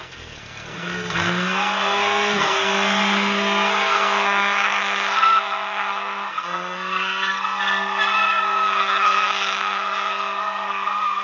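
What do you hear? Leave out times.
Vehicle engine running at a steady speed.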